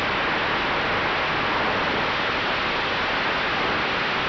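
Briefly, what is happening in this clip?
Wind rushing loudly over the onboard camera's microphone as an RC warbird flies, over the faint steady whine of its Cobra C-2820/12 brushless electric motor and propeller.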